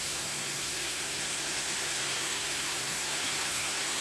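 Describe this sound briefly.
A steady, even hiss with a faint low hum under it, unchanging in level.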